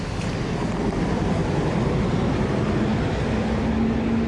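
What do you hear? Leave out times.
Street traffic noise with a minibus engine running close by.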